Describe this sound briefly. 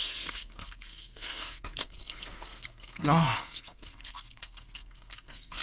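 Close-miked eating of sauce-coated Korean fried chicken (yangnyeom chicken): biting, crunching and chewing in a quick run of sharp crunches.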